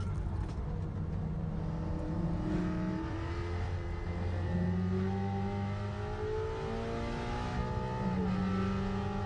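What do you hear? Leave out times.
Car engine heard from on board during a hard autocross run, revs climbing and dropping several times as the driver accelerates, shifts and lifts between corners.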